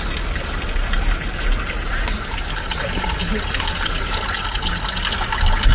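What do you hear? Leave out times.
Water trickling from a metal spout of a mountain drinking fountain and splashing into the basin below.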